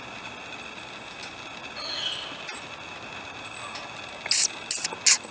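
Pileated woodpecker pecking into the thick bark of a Douglas fir: sharp, loud knocks, about three a second, starting near the end. Behind them is the steady hiss and whine of a camera lens stabilizer.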